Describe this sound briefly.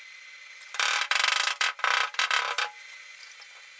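Sheet-metal work on a patch panel: a quick run of sharp clicks.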